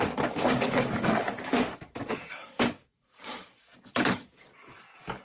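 Hard-plastic tool case being handled, clattering and knocking for about three seconds, then a few separate sharp clicks as its latches are snapped open.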